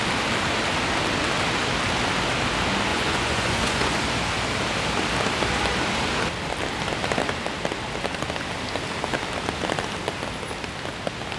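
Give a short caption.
Steady rain falling on wet city streets.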